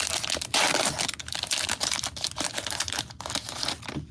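Plastic wrapper of a trading-card pack being torn open and crinkled as the cards are pulled out: a run of irregular crackles and rustles, loudest about a second in.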